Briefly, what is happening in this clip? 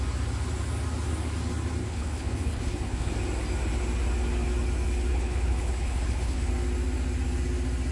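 Loram rail grinder train passing close by: a steady low diesel engine hum from its power units, mixed with the constant rolling noise of the cars on the rails.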